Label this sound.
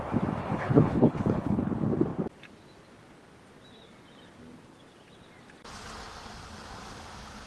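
wind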